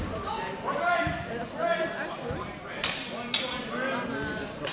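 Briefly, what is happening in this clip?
Steel HEMA training swords clashing in a quick exchange.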